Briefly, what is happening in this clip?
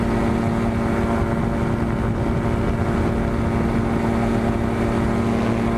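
Aerolite 103 ultralight's engine and propeller running steadily in flight, a loud continuous drone that holds one pitch throughout.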